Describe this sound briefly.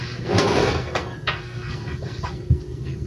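Handling noise as computer cables are gathered and moved around a desk.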